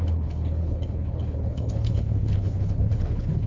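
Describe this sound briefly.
A car driving at low speed, heard from inside the cabin: a steady low rumble of engine and road noise, with a few faint light ticks.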